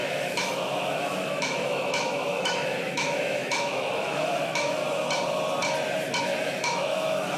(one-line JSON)
{"title": "Tashiro, Aoi Ward, Shizuoka, Shizuoka Prefecture, Japan - Shinto chants from Temple", "date": "2013-06-23 17:00:00", "description": "Chanting in a temple on Mt.Shichimenzen.", "latitude": "35.50", "longitude": "138.20", "altitude": "2784", "timezone": "Asia/Tokyo"}